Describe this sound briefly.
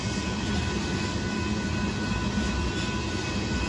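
Covered hopper cars of a freight train rolling past a grade crossing: a steady, loud rumble of wheels on rail, with a few steady high tones over it.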